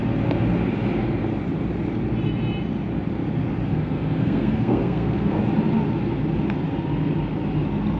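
Steady low rumble of background road traffic, with a few faint clicks.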